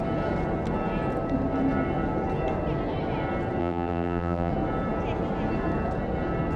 Police alarm, a motorbike, people passing by, bells ringing, and other common sounds of the square Piazza del Duomo.
Italia, European Union, 16 March 2013